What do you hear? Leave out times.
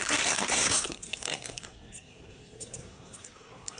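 Thin plastic packaging bags crinkling and rustling as they are handled and unwrapped. The sound comes in several spells with short quiet pauses between them.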